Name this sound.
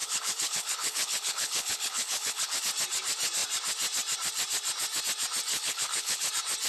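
engine starter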